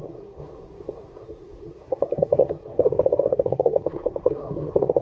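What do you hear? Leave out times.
Muffled underwater noise picked up by a submerged camera.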